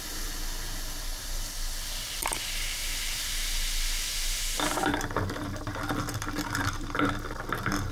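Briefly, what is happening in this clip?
Acetic acid poured into a small glass jar of rusty lighter parts, with sharp clinks against the glass.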